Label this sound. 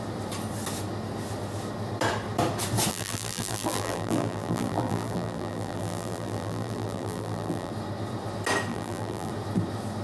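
pizza peel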